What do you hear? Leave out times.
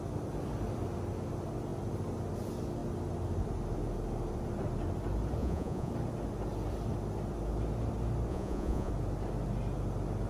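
Truck engine running as a loaded grain dump truck reverses slowly.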